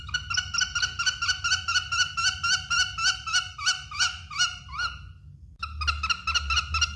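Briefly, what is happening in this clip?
Honey buzzard calling.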